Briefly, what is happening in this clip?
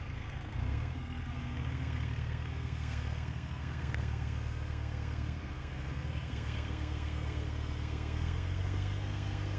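Diesel engines running steadily: an IHI 30VX mini excavator working and a Mahindra 1626 compact tractor driving up. The engine sound grows gradually louder.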